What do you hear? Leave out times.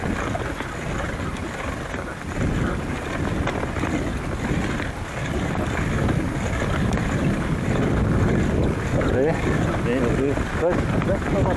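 Wind buffeting a handlebar-mounted camera's microphone, with the low rumble of a bicycle rolling over a bumpy grass track.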